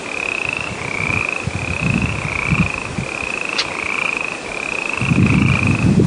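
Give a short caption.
A chorus of frogs.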